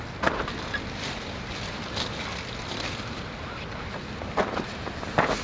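Footsteps on gravel: a handful of separate crunches spaced about a second apart, over a steady background hiss.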